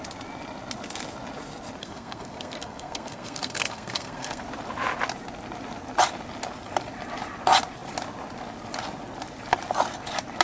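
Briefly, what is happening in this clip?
Chopsticks stirring noodles in an aluminium military mess-kit pot, clinking and tapping sharply and irregularly against the metal, over the steady hiss of a gas camp stove burner.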